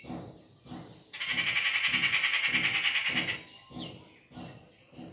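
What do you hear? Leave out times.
Rufous treepie calling: a run of short repeated call notes, some sliding down in pitch.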